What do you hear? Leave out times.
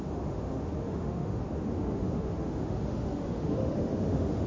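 Pacific Ocean surf: breaking waves and foamy wash running up the beach, a steady low rumble that swells and eases a little.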